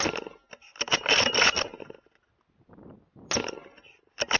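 Metallic clinking and rattling in several short bursts, with a ringing note through them, like metal gear being handled.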